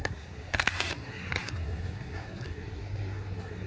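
Otis hydraulic elevator cab travelling down, with a steady low hum of the ride and a few sharp clicks in the first second and a half.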